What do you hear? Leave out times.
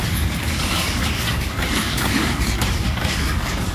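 Freight train of hopper wagons rolling past close by: a steady rumble of steel wheels on rail, with irregular clicks and clanks as the wheels and bogies pass over the track.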